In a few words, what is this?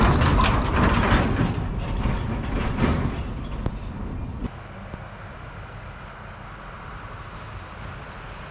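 pickup truck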